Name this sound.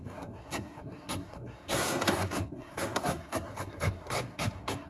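printer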